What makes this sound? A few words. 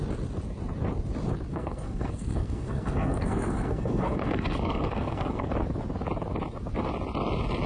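skiing wind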